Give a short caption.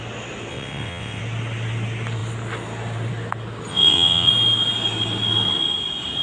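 Road traffic: vehicle engines running with a low hum that comes and goes over a steady wash of noise.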